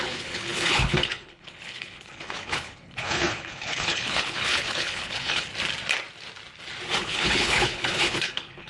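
Plastic freezer bags crinkling as frozen diced carrots and pumpkin are shaken out of them into a multicooker's inner pot, the hard frozen pieces clattering in. It comes in three bursts of rustling and clatter, the middle one the longest.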